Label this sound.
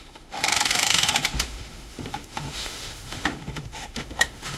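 tubing cutter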